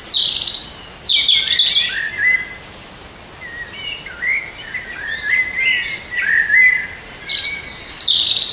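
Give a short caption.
Small birds chirping and calling in spells of quick, sliding notes, with short quieter lulls in between.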